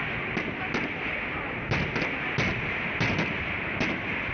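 Aerial firework shells bursting in a fireworks display: several sharp bangs at irregular intervals over a steady noisy background.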